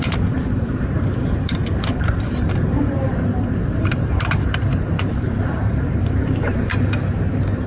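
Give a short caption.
Small sharp clicks and taps of a toy ambulance being handled, its little hinged rear and side doors swung open and shut by hand; about a dozen scattered clicks.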